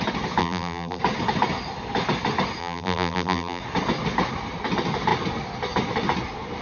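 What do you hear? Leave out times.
Container wagons of a freight train rolling past, their wheels clattering rhythmically over the rail joints.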